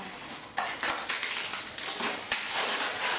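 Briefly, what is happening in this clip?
Packaging being handled: crinkling, rustling and knocking of plastic, paper and cardboard as a new microwave is unpacked.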